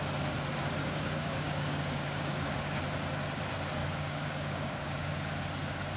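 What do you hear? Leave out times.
A tractor's diesel engine running steadily, pulling a New Idea 2-row pull-type corn picker, with the picker's gathering and husking machinery working through the corn as it harvests ear corn.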